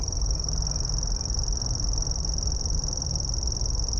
Großer Zingerteich, Blankenfelde, Berlin, Deutschland - Zwischen Kleiner und Großer Zingerteich, 23 Uhr
Zwischen Kleiner und Großer Zingerteich